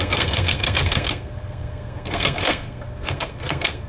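Manual typewriter keys clacking: a quick run of keystrokes, a short pause about one and a half seconds in, then a few more separate strikes, one of them louder.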